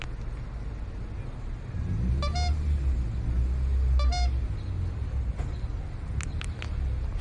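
Street traffic ambience: a low traffic rumble that swells midway as a vehicle passes, with three short car horn toots and a few sharp clicks near the end.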